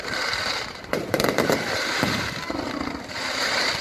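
Aerial fireworks shells bursting in the sky, repeated bangs with crackling, and a quick run of sharp bangs about a second in.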